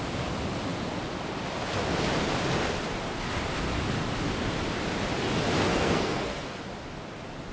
Wyspa Sobieszewska, Gdańsk, Poland - sea waves
Fale morskie, Sea waves
Warsztaty Ucho w Wodzie, Wyspa Skarbów Gak, Noc Muzeów 2015
16 May 2015, 22:00